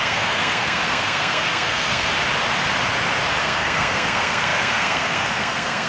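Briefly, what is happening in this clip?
Ocean surf breaking on a sandy beach.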